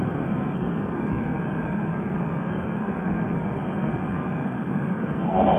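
Fresh Breeze Monster paramotor engine droning steadily in flight, pushing the trike along. About five and a half seconds in it jumps louder and brighter.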